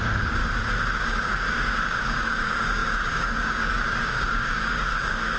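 Air rushing over a sailplane in flight, picked up by a camera mounted on the aircraft: a steady hiss with a low rumble under it.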